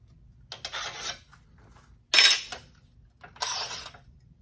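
Small metal stop hardware being handled and swapped on a miter saw fence: three short metallic clatters and scrapes, the middle one about two and a half seconds in the loudest and sharpest.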